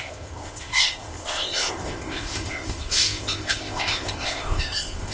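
A flock of parakeets gives short, harsh, high-pitched screeches, about five of them spread out, the loudest two near the start. Wings flap as birds take off and land among the flock.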